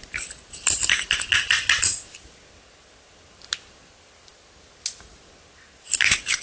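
Plastic liquid eyeshadow tube and its applicator wand being handled: a quick run of about ten sharp clicks from about half a second in, a couple of lone ticks, then another short cluster of clicks near the end.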